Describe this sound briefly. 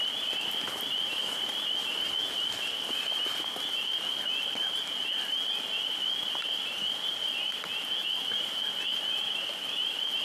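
A frog chorus calling without a break, a dense high trilling, over the patter of rain with scattered drop ticks.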